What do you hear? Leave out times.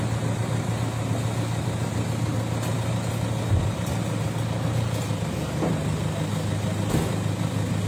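A large SUV's engine idling steadily, with people talking around it and a few short thumps, likely car doors.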